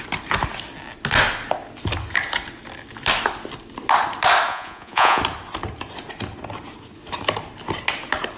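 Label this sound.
blister packaging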